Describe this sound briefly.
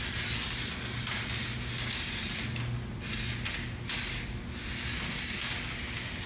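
Felt-tip marker scratching across paper in a run of short strokes with brief pauses between them.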